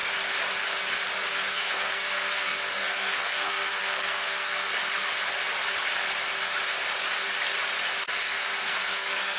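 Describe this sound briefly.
Steady, even hiss with a faint steady hum underneath and no distinct events.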